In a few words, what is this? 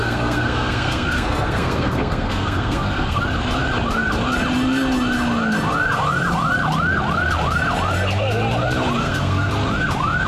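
police siren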